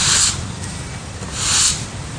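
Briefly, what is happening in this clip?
Push broom sweeping sawdust off the freshly chainsaw-milled surface of an elm log: about five separate swishes of the bristles across the wood.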